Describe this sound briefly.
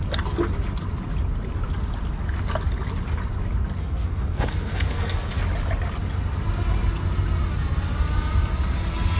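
Steady low rumble of a large ship under way, with water noise and a few faint ticks.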